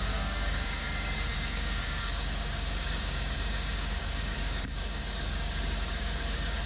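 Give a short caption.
Farm machinery engine running steadily with a strong low rumble.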